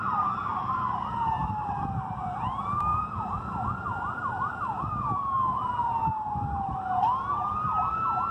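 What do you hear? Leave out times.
Ambulance siren on the move.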